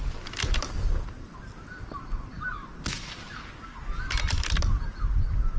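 A single sharp .22LR rifle shot about two and a half seconds in. Lighter clicks come before it and a quick run of about four clicks follows a second or so later, as the rifle's action is worked. Faint bird chirps in between.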